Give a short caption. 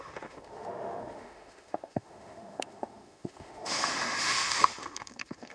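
Scuba diver breathing through a regulator underwater.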